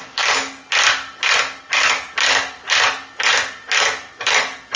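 Ratchet pawl in a hand pipe-threader handle clicking as the die head is twisted off a 3/4-inch galvanized steel pipe by hand: a steady run of sharp metallic clicks, about two a second, each ringing briefly.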